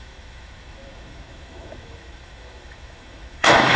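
A single M1 Garand rifle shot near the end: a sudden sharp report with an echo that trails off slowly. Before it, only a quiet, steady outdoor background.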